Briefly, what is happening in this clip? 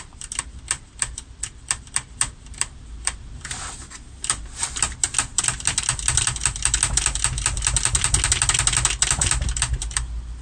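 Many small, irregular plastic clicks and taps from hands fitting the trigger and wiring into a G36C airsoft rifle's plastic lower receiver and pistol grip.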